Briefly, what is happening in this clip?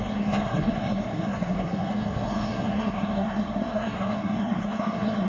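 Steady background noise with a constant low hum and a few faint ticks.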